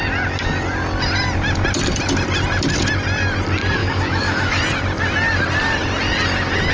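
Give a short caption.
A flock of seagulls calling continuously, many short overlapping cries.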